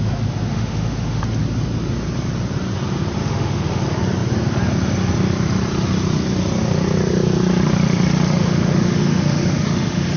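A steady low engine rumble with a hiss over it, growing a little louder about six and a half seconds in.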